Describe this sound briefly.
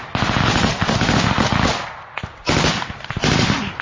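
Close automatic gunfire in rapid bursts.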